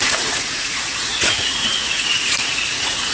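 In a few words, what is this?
basket handling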